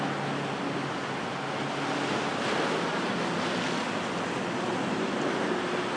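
Breaking waves and surf churning against boat hulls, with wind on the microphone and the faint steady drone of outboard motors underneath.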